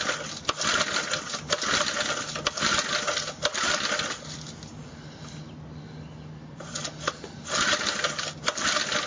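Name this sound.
pull-start engine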